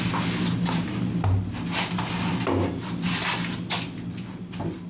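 A few sharp wooden knocks and lighter clatters of things being handled in a woodworking shop, over a steady low hum. Everything fades out toward the end.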